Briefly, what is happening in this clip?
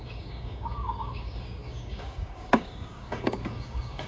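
A few sharp clicks and knocks as a Vespa GTS side trim panel is handled and pressed into place against the scooter body, over faint bird chirps and a steady low hum.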